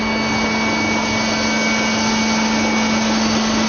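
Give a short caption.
Industrial machinery hum with a steady low drone and several high whines.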